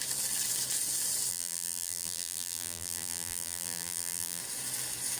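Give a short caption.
Electric arc welding on steel angle iron.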